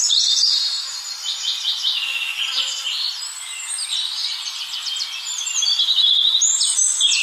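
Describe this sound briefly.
Small birds singing: bursts of rapid high trills and chirps.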